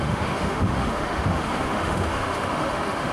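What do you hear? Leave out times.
Mercedes-Benz Atego fire engine's diesel engine idling steadily.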